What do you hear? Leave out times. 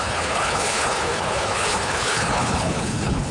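Malaysia Airlines Boeing 737-800's CFM56-7B jet engines running as the airliner taxis past.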